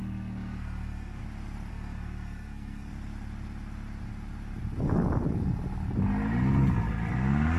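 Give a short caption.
Mercedes-AMG CLA 45's turbocharged four-cylinder through its performance exhaust, idling steadily.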